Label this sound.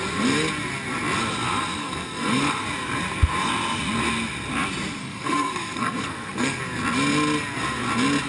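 dirt bike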